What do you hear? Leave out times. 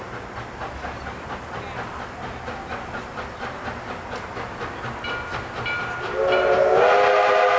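Steam locomotive working.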